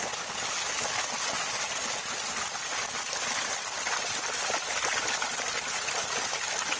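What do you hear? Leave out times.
Water of a small waterfall splashing steadily over rocks.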